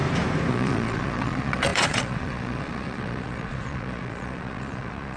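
A road vehicle's engine hum fading as it moves away, with a short loud clatter of knocks about one and a half seconds in, then faint bird chirps.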